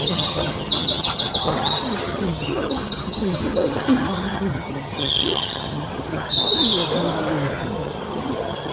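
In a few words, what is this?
wildlife ambience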